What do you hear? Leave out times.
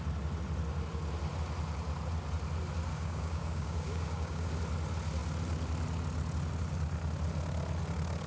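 Several North American SNJ/T-6 Texans' Pratt & Whitney R-1340 radial engines running on the airfield: a steady, loud propeller-engine drone.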